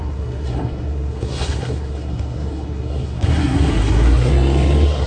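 Heavy diesel harvest machinery running close by, a John Deere 9870 STS combine with its corn head and a grain dump truck, as a steady low rumble. About three seconds in, the rumble turns louder and deeper.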